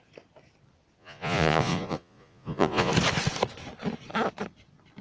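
Rustling and a sharp knock from the recording tablet being handled and moved, in two noisy bursts about a second apart, the first with the loudest knock, followed by a few faint taps.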